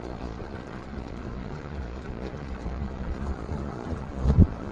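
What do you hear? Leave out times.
Wind buffeting the microphone of a moving bicycle, a fluctuating low rumble with occasional bumps.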